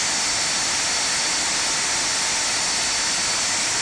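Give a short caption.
Rolls-Royce Conway turbofan engines of a Handley Page Victor K2 running on the ground.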